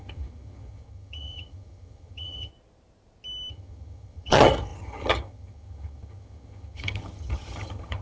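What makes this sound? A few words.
heat press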